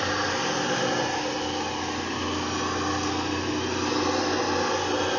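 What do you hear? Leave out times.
SMQRT-360 electrostatic backpack sprayer running steadily while spraying: an even motor hum with a rushing hiss from the spray nozzle.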